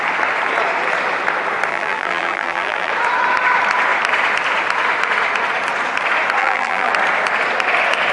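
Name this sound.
applause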